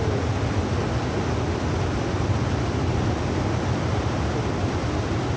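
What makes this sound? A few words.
stream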